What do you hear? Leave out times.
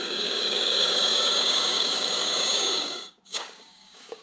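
Air rushing into a rubber balloon as it is inflated inside a box: a click.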